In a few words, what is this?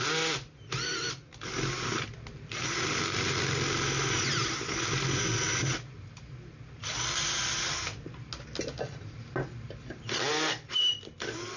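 power drill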